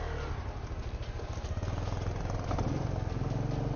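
Motorcycle engine running under way, its revs climbing about three seconds in.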